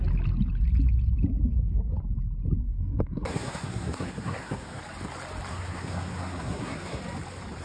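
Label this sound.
boat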